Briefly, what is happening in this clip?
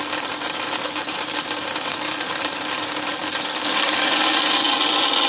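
A few light handling clicks.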